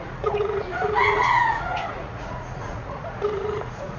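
A rooster crows about a second in, over a phone ringback tone: a low steady tone sounding in short double rings while the call waits to be answered.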